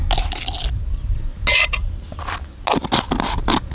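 Cooking utensils clinking and scraping against a pot or dish while the curry is seasoned and stirred. There is a run of short sharp clinks, the loudest about two seconds in, then a quick flurry of them near the end.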